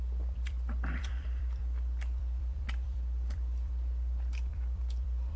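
A man eating instant cup noodles: chewing with scattered small mouth clicks, a short sip about a second in, and a noodle slurp from the cup near the end. A steady low hum runs underneath.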